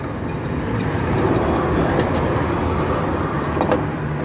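Motor vehicle rumble that swells over the first two seconds and then holds steady, with a couple of sharp clicks near the end.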